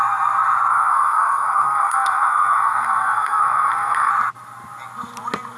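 A long, nasal, honk-like sound from recorded TV game-show audio, played back through a camcorder's small speaker. It cuts off suddenly about four and a half seconds in.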